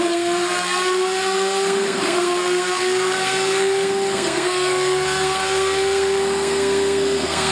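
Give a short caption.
Suzuki B-King's 1340 cc inline-four run at full throttle on a roller dynamometer.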